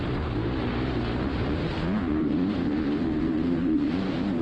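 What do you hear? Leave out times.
Motocross bike engine revving up and down as the bike is ridden hard along a dirt track, heard from the rider's helmet camera.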